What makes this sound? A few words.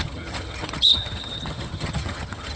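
whistle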